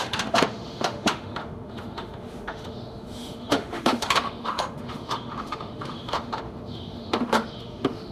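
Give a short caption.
Open-end spanner clinking against the top-mount nuts of a car's front strut as they are tightened.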